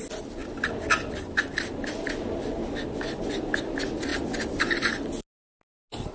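A hand rubbing quickly back and forth over a small wooden block, in short scratchy strokes about four a second. It cuts off abruptly about five seconds in.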